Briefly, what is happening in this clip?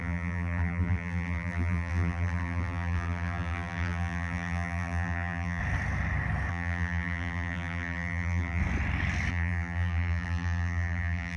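Big four-wheel-drive tractor's diesel engine working steadily under load while it pulls a Krause Dominator tillage implement through corn stalks. The sound fades slowly as the tractor pulls away.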